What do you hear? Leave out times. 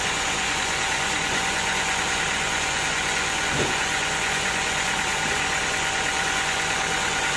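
Band sawmill running steadily at idle, its blade turning without cutting.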